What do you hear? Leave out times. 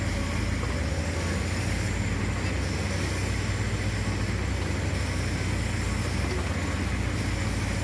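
Heavy diesel engines of a backhoe and a mud-stuck vibroseis truck running steadily under load as the backhoe tows the truck by cable.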